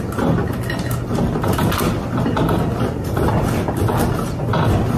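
A block of cheese being shredded on a metal box grater: a series of scraping strokes, one every half second to a second.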